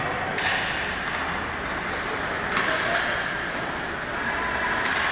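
Ice hockey play: skate blades scraping and carving on the ice over a steady rink noise, with a couple of sharp clacks from sticks and puck, about half a second in and again about two and a half seconds in.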